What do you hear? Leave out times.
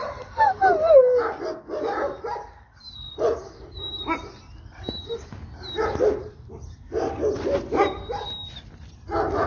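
Several dogs whining and barking in short, repeated bouts, with a few sliding yelps.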